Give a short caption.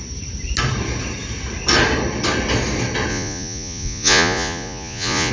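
Steel fencing wire being snipped and worked with pliers-type cutters: a few sharp metallic clicks.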